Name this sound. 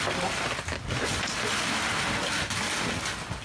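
wrapping paper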